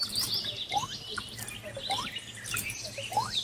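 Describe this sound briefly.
Several birds chirping and calling in quick rising and falling notes.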